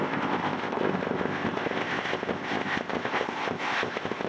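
Fireworks going off in a dense, continuous barrage of sharp crackling pops, many a second without a break.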